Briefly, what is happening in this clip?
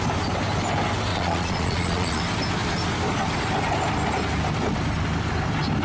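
Diesel dump truck engines running with a steady low hum while the raised beds tip rock and dirt, which slides and pours out in a steady rush.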